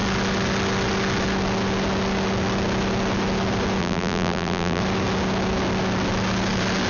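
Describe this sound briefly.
Light aircraft engine droning steadily in cruise flight, with one unchanging pitch. Wind rushes over the microphone, its hiss stepping louder and softer a few times.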